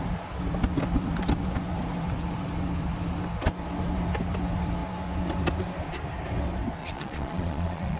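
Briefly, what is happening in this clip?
Steady low mechanical hum with scattered light clicks and taps of a nut driver on the air handler's sheet-metal panel screws as the cover is fastened back on.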